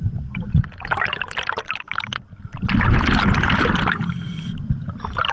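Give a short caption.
Scuba diver breathing through a regulator underwater.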